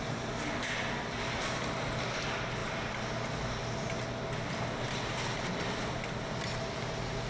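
Steady arcade room hum with a faint held tone and a few light clicks, while the claw machine's claw is worked down onto the plush.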